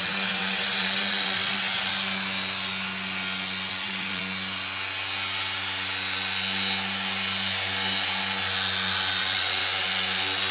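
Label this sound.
car polisher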